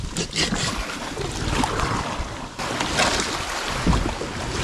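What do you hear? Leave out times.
Water rushing and splashing around an inflatable kayak as it runs a shallow riffle, with wind buffeting the microphone.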